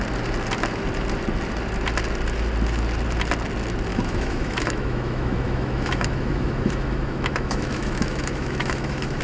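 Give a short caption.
Car cabin noise in heavy rain: steady road and tyre noise on a wet motorway with a constant crackle of raindrops and spray hitting the windscreen while the wipers run.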